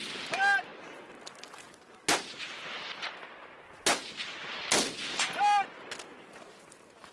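Four single shots from a 5.56 mm AR-15 carbine, spaced unevenly over about five seconds. The first and last shots are each followed, about three-quarters of a second later, by the ringing clang of a steel target being hit at 100 to 140 yards.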